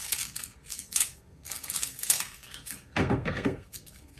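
Irregular crinkly rustling and light clicks of hands handling small craft pieces, with a duller bump a little past three seconds in.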